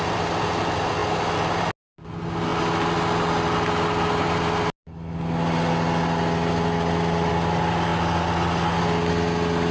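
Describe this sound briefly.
Engine and propeller of a light high-wing airplane in cruise, heard inside the cabin as a loud, steady drone.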